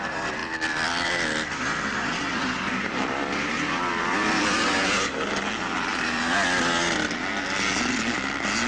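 Vintage 250cc two-stroke motocross bikes, such as 1970s CZ 250s, revving hard under race load. The engine pitch rises and falls again and again with the throttle and gear changes. The sound breaks off briefly about halfway through.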